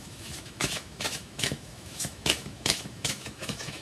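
A large deck of cards being shuffled by hand: quiet, irregular flicks and slaps of the cards, about two a second.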